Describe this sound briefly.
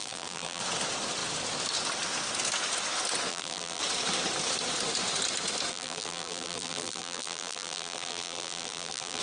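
Heavy rain mixed with hail pelting down in a dense, steady hiss, with many scattered sharp ticks of hailstones striking hard surfaces.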